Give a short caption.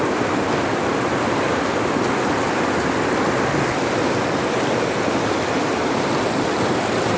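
Steady rush of river rapids: white water churning over rocks around a boat running through them.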